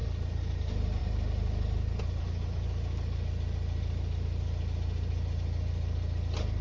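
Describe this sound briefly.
A narrowboat's engine running steadily at low revs, a deep, even throb as the boat moves slowly along.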